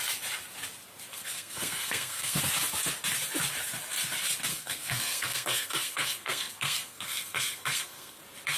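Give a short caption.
Cats' paws scrabbling and skittering through spilled granulated sugar on a floor: a rapid, irregular run of small ticks and scrapes, with a few brief lulls.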